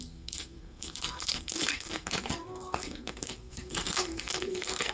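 Thin plastic toy wrapper crinkling and tearing as it is pulled open by hand, in a run of quick irregular crackles.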